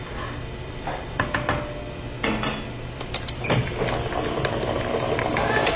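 Stand mixer running its flat beater through crumbly butter-and-flour pastry dough in a steel bowl: a low motor hum with scattered clicks and knocks, getting busier and louder about three and a half seconds in. It is pulsed in short bursts to work in the last of the flour without warming the dough.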